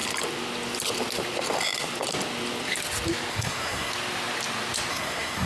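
Handling noise from a handheld phone being swung about: scattered light clicks and knocks, the sharpest about a half and one and a half seconds in, with a few dull low thumps.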